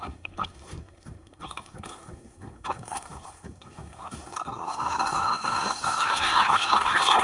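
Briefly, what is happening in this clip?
Steam pipe of a Miele CVA 620 built-in coffee machine steaming milk in a stainless jug. It spits and crackles as the steam starts.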